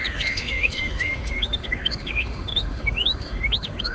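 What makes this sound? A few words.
bird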